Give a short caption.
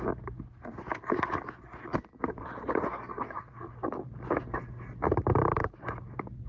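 Rustling, scraping and clicking handling noise from a hand-held phone being moved about, over a faint steady low hum.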